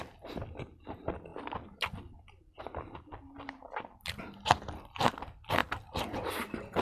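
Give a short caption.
Close-miked eating of a hand-fed mouthful of rice, kidney beans and meat.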